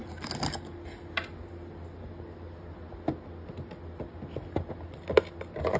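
Scattered light clicks and taps of handling, irregular like typing, the sharpest about five seconds in, over a low steady hum.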